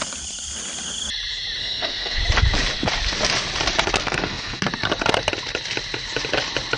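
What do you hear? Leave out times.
Steady high-pitched chorus of crickets and other night insects.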